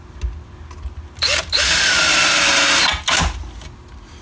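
Cordless drill driving a 1-5/8 inch drywall screw through ABS pipe into the underside of a wooden bench. A short blip about one and a half seconds in is followed by a steady run of about a second and a half, its pitch dropping slightly, and then two short sharp bursts as the screw is finished off.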